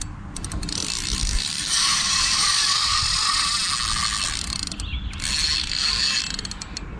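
Fishing reel whirring with a fast, fine clicking, in a long run from about one and a half seconds in and a shorter one about five and a half seconds in, over a low rumble.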